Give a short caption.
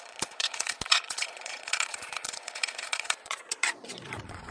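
Small screwdriver turning out a screw in a plastic car phone case.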